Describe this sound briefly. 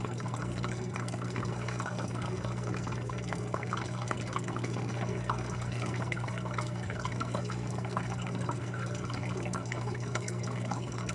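Aquarium filter water trickling and splashing steadily into the tank, over a steady low hum from the filter or pump motor.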